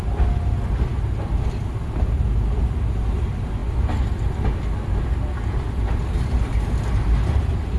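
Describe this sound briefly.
Steady low rumble of a moving passenger train, heard from on board as it crosses a river bridge.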